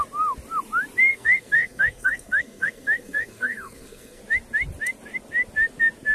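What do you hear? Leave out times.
A person whistling to call dogs.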